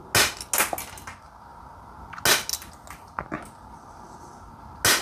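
Multitool plier-head wire cutters snipping through steel coat-hanger wire: three sharp snaps, roughly two and a half seconds apart, with lighter clicks between. The cutters go through the hard wire cleanly and take no damage.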